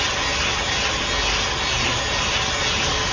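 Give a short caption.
Flawless battery-powered facial hair remover running steadily, an even small-motor whir with a high-pitched whine, as it is rubbed over the skin.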